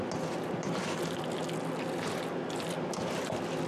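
Casserole filling of creamy mix and chunks of leftover meatloaf being squished and mixed by hand in a stainless steel bowl, giving soft squelching, with a few sharp clicks, the loudest about three and a half seconds in.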